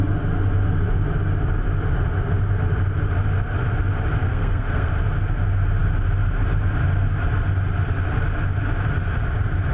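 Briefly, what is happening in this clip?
Rotec R3600 nine-cylinder radial engine and propeller of a Hatz biplane running steadily in flight, under a constant rush of airflow.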